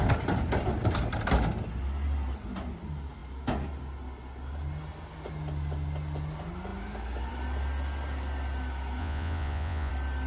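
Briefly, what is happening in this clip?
Autocar ACX garbage truck working a recycling cart: repeated bangs and clatter of the cart being handled and tipped, with recyclables crashing into the hopper.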